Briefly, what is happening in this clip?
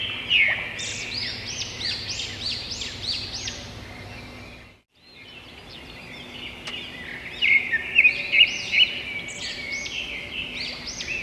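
Birds chirping and twittering in repeated bursts.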